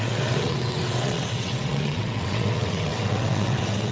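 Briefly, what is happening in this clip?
Several demolition derby car engines revving hard at once, their pitches rising and falling over one another.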